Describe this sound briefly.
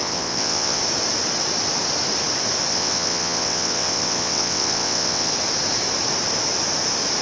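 Rushing white water of a fast mountain river tumbling over boulders, a steady unbroken roar with a constant high hiss over it.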